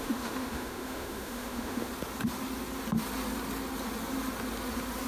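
Honey bee colony buzzing steadily around an opened hive box. Two sharp knocks sound near the middle, the second louder.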